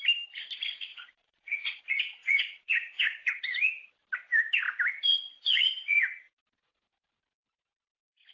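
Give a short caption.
Green leafbird (cucak ijo) singing: loud, rapid, varied chirps and whistles in long runs.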